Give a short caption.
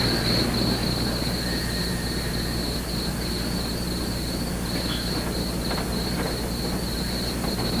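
Crickets chirping steadily at night, a continuous pulsing trill, over a low steady electrical hum.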